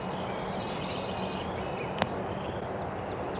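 Outdoor ambience: birds chirping faintly over a steady background hiss and low hum, with one sharp click about one and a half seconds in.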